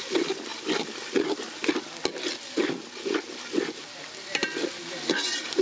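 Metal spatula stirring and scraping onions and spice paste frying in oil in a large aluminium pot, about two strokes a second, over a steady sizzle.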